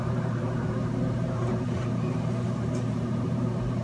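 Steady low hum of a small electric motor running, with a constant drone and no change in level.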